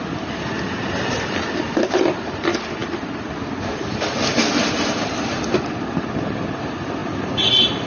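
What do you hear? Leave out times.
Motorcycle ignition lock cylinder and keys clicking and clinking as they are handled and taken apart by hand, in clusters of sharp small metal clicks with pauses between.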